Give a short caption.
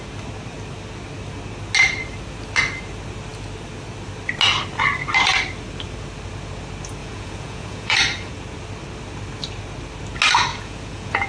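Metal spoon clinking against a ceramic bowl while rice-flour batter is stirred: about a dozen short, sharp clinks, spaced unevenly.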